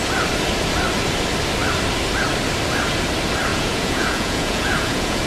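Steady rush of a forest stream with a bird repeating a short call about eight times in an even series, roughly one every two-thirds of a second.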